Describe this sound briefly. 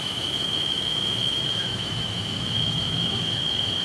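Crickets trilling steadily in a continuous high-pitched chorus at night.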